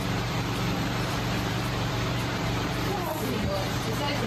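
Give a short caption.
Steady, loud low machine hum, an unchanging drone like a running motor, with faint voices over it.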